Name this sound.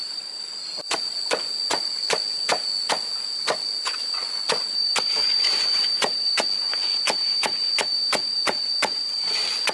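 chopping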